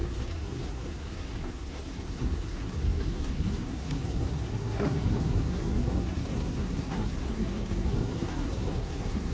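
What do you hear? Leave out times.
Steady rain falling outside an open door during a thunderstorm.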